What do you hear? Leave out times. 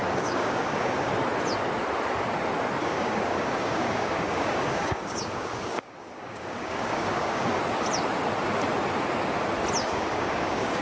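River rapids: a steady rush of water over rocks.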